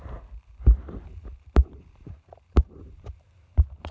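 Four dull thumps about a second apart, with soft rustling between them: handling noise from the phone that is recording.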